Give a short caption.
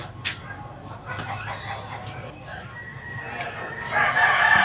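A rooster crowing.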